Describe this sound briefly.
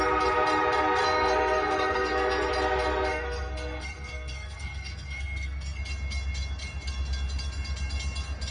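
Freight locomotive's air horn sounding for a grade crossing: two long chord blasts and a short one, over a steady low locomotive rumble. A crossing bell rings rapidly throughout.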